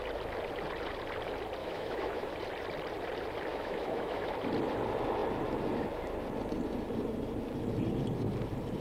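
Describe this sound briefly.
Running water, a steady rush that slowly grows louder.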